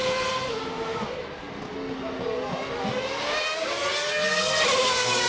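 Formula One cars' 2.4-litre V8 engines running at high revs around the circuit, several engine tones overlapping and sliding up and down in pitch as cars pass, with one rising and then falling away about four and a half seconds in.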